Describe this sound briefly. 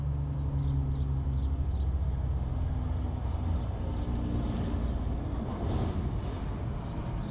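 Steady low vehicle rumble.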